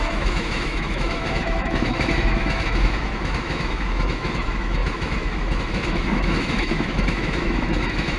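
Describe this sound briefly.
Electric passenger train passing at speed.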